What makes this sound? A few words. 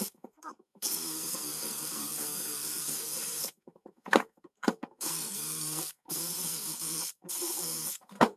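cordless drill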